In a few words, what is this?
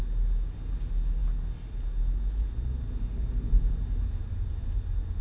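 car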